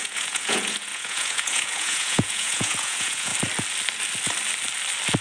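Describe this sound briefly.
Chopped red onions sizzling in hot oil in a wok.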